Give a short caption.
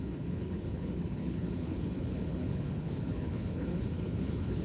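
BNSF covered hopper cars of a grain train rolling past at close range: a steady low rumble of steel wheels on rail with clickety-clack over the rail joints.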